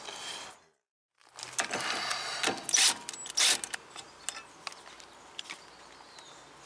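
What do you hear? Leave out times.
Irregular metallic clinks and clatters of hand tools and parts being handled, several with a short ring.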